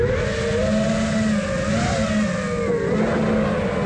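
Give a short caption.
A 5-inch FPV freestyle quadcopter (iFlight Nazgul Evoque) with its motors and propellers whining, the pitch rising and falling with throttle.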